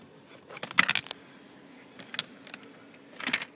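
Sharp clicks and light clinks as the plastic footwell trim panel is handled and set in place, a quick cluster about a second in and a few more near the end.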